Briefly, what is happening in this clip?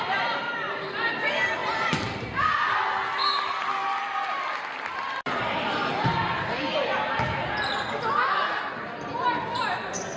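Volleyball rally in a gym: several sharp hits of the ball under constant shouting and cheering from players and spectators, all echoing in the large hall.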